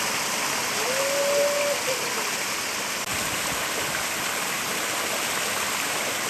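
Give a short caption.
Small waterfall pouring over a rock ledge into a shallow pool: a steady rush of falling water.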